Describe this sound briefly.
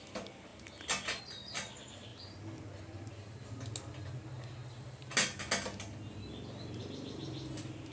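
Metal kitchen equipment being handled: a handful of separate sharp clinks and knocks as a metal spiral potato cutter and a stainless-steel wire rack are moved and set down on a metal stove stand.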